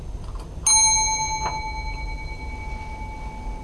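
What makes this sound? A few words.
service bell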